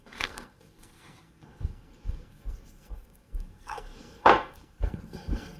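Wooden pepper mill grinding over a stainless steel bowl, then a metal spoon stirring thick meat-and-vegetable filling in the bowl, with dull knocks and a louder scrape about four and a half seconds in.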